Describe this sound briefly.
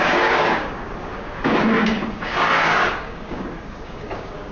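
Car assembly-line noise.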